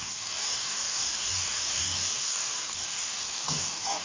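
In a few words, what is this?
frying onions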